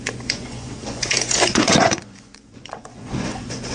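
Handling noise from hands working a plastic glue bottle and stirring slime in a plastic tub: small clicks and rustling, with a louder crackle about two seconds in, then a moment of near silence before the handling resumes.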